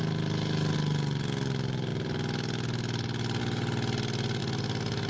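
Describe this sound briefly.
Garden tractor engine running hard under load while pulling a weight sled.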